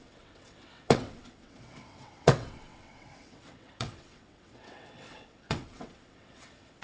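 Hand-kneaded bread dough slapped down onto a work table and folded over, about one sharp slap every second and a half, as salt is worked into the dough.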